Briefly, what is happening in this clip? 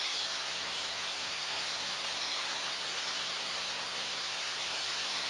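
Waterfall flowing full after days of rain, a steady, even rush of falling water.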